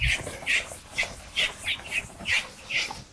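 A chalkboard eraser rubbed back and forth across a blackboard in quick strokes, about two or three rasping wipes a second, stopping about two and a half seconds in. A low thump comes near the end.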